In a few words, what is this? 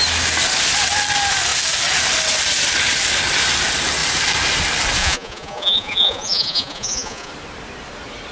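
frying pan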